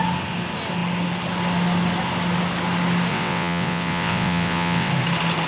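Steady low engine drone as a car pulls an empty boat trailer up the ramp out of the water, with personal watercraft idling close by.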